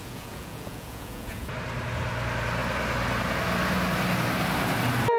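Street traffic noise, with a motor vehicle's engine hum and tyre noise growing louder from about two seconds in as it comes closer. Just before the end the sound cuts abruptly to a wailing siren rising and falling in pitch.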